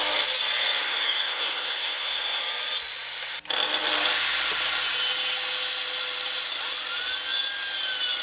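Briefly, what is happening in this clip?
Table saw running and its blade cutting through wooden boards, several long cuts in a row with short lulls between them.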